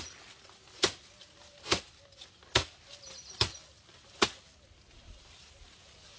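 Wood being chopped: six sharp strikes, a little under one a second, stopping about two-thirds of the way through.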